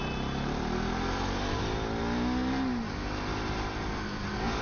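Bajaj Pulsar NS200 single-cylinder engine accelerating under the rider, its pitch rising steadily, then falling abruptly at a gear change about three seconds in and holding before it starts rising again near the end. Wind and road rush sit under the engine.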